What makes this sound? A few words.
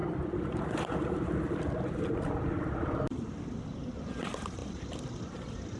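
baseball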